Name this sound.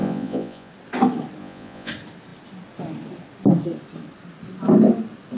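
handling noise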